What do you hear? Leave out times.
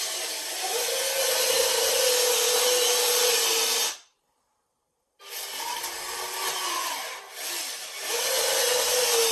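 Electric drive motors and gearbox of a radio-controlled Warthog toy tank whining as it crawls on its tracks up and down a ramp. It runs in five stretches with short stops between, and the whine dips in pitch now and then.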